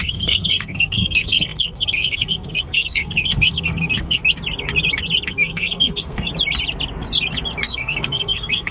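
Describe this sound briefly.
A brood of Aseel chicks peeping continuously in high-pitched, overlapping chirps.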